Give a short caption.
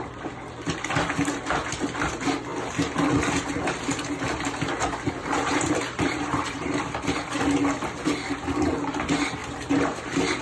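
Lehman's manual washing plunger pumped up and down in a bucket of soapy water and clothes, sloshing and gurgling with each stroke, stroke after stroke in a steady rhythm.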